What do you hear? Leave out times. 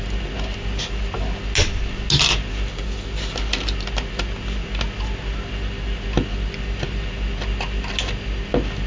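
Side cutters snipping plastic pin header strips to length: a few sharp snaps spread out.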